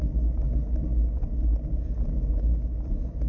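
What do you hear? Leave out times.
Steady low wind rumble buffeting the microphone of a bicycle-mounted camera while riding a road bike along a highway.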